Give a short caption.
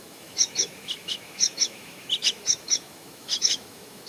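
Parakeets at a tree-hole nest calling.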